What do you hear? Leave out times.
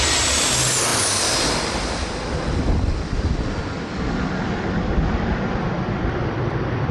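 Four-engined BAe 146 jet passing on landing.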